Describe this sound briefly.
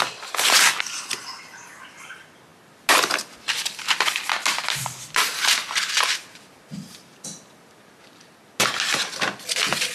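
A padded paper mailer is torn open and a paper coffee bag is handled, giving three spells of tearing and crinkling paper with short quiet gaps between them.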